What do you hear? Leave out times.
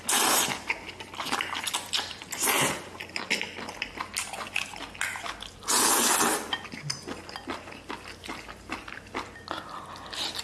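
A person slurping and chewing spicy duck intestines eaten with chopsticks: a run of short sudden slurps and bites with three longer slurps spread through, and light clinks of chopsticks on a ceramic bowl.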